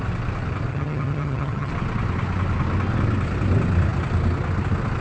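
Large ex-military cargo truck's engine idling steadily, a low even hum.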